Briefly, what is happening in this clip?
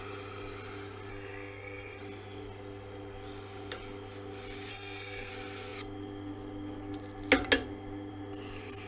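Knife blade drawn back and forth across the turning wheel of a Tormek grinder in its knife jig: a steady motor hum under a rubbing, grinding scrape whose pitch slides up and down with each pass.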